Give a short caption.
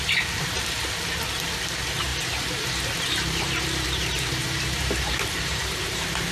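Sliced vegetables frying gently in a steel wok, a steady low sizzle. A few sharp taps.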